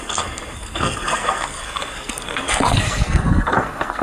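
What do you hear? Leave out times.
Water sloshing and splashing against the cage floats, with wind on the microphone.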